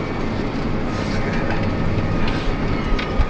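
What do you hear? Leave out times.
John Deere tractor pulling a Massey Ferguson 3x4 large square baler, heard from inside the tractor cab: a steady low machinery drone.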